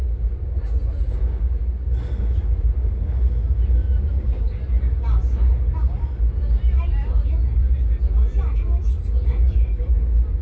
Huangpu District, Shanghai - Line 10 (Shanghai Metro)
from East Nanjin Road Station to Laoximen Station, Binaural recordings, Zoom H6+ Soundman OKM II
2 December 2013, 13:04